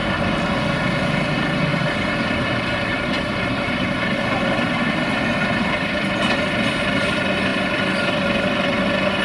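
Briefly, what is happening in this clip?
Volvo FH16 heavy truck's diesel engine idling steadily.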